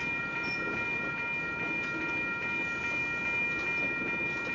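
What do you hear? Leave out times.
Railroad tank cars of a freight oil train rolling past, a steady rumble and clatter of wheels on the rails. Several steady high-pitched ringing tones run over it throughout.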